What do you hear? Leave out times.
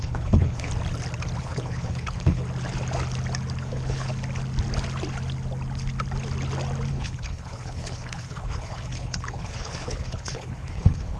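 Lake water lapping and splashing around a kayak as it is paddled, with a few sharp knocks.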